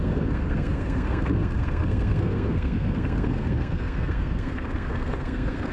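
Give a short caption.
Loud, steady wind rumble on the microphone mixed with a running vehicle's noise, as on a moving vehicle.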